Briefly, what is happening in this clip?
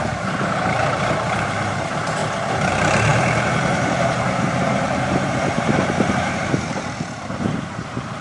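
Kubota tractor's diesel engine running under load as its front blade pushes and levels a pile of soil, the engine note rising and falling in loudness.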